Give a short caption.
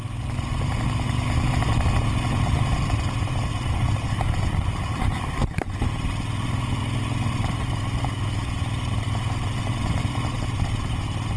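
1976 Moto Guzzi Convert's air-cooled V-twin engine running as the bike rides along.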